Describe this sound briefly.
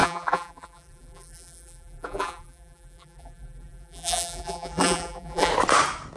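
Small plastic pots of glitter and sequins being handled and shaken out over slime: short, irregular bursts of crinkly rustling and clicks with quiet gaps between, a few louder bursts standing out.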